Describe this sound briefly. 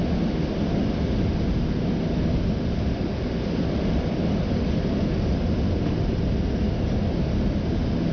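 Steady flight-deck noise of a Boeing 737 MAX on final approach: an even rumble of rushing air and engines.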